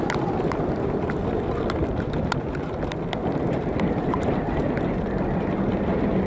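Jeep Wrangler JKU driving up a gravel trail: a steady low rumble of engine and tyres on loose stone, broken by irregular sharp ticks and clicks several times a second.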